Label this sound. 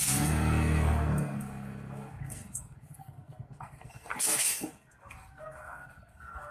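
rooster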